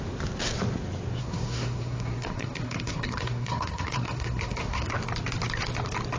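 Two eggs being beaten in a small glass bowl: the utensil taps against the glass in a fast run of light clicks, which grows dense and regular from about two seconds in.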